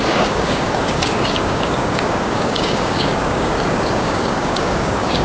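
Campfire crackling faintly: sparse, irregular sharp pops and ticks over a low steady hiss.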